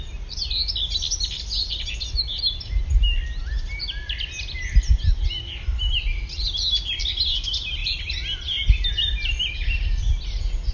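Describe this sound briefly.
Dawn chorus of many songbirds singing and chirping at once, overlapping all the way through, with gusts of wind rumbling on the microphone.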